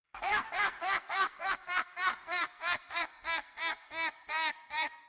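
A sampled laugh in the remix's intro. After about half a second of silence, a single 'ha' repeats over a dozen times in an even rhythm, a little over two a second, each rising and falling in pitch.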